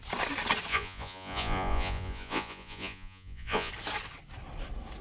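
Irregular knocks and rustling from things being handled at camp.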